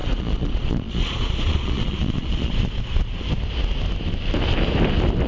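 Loud wind buffeting the microphone: a rough, shifting rumble, with a fainter steady hiss higher up.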